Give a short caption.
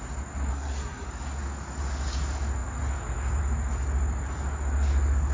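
Outdoor ambience.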